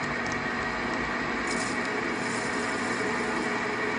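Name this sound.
lathe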